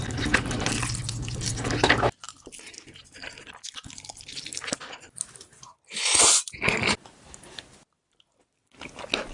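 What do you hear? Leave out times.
Close-miked eating sounds: slurping and chewing cheese-and-corn fire noodles, in several short clips joined by abrupt cuts.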